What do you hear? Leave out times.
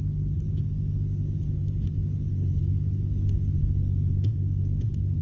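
A steady low hum with several even pitches, under faint scattered crackles from a small wood campfire.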